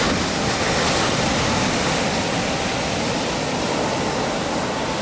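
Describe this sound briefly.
Sea surf breaking and washing up a sandy beach.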